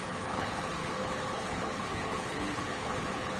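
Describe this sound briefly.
Steady running noise of machinery in a railway wheel shop around a wheel-turning lathe.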